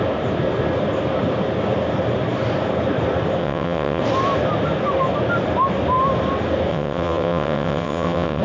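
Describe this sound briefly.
Steady background hum of a large factory hall.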